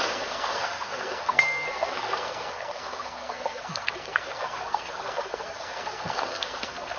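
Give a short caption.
Shallow stream running steadily, with water splashing as a person wades through it; the splashes come in several swells.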